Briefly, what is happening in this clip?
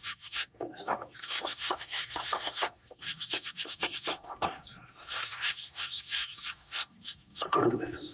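Scratchy scrubbing and splashing as a truck drum brake shoe is scrubbed clean in a tray of oil.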